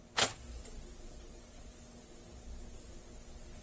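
One sharp mechanical click from a Sony TC-765 reel-to-reel deck's transport control, pressed to start playback of a reference test tape, followed by a low steady hum as the machine runs.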